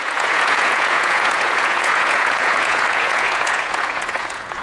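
Congregation applauding, swelling and then dying away near the end.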